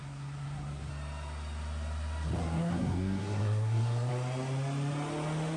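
Honda K20 four-cylinder engine in a Civic on a chassis dyno, running with its revs creeping up slowly. About two and a half seconds in, the sound changes abruptly and gets louder, and the revs climb steadily as in a dyno pull.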